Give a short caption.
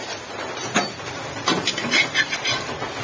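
Oil sizzling as an egg-and-fish patty fries in a wok, with a few sharp knocks and clinks of a metal utensil against the cookware.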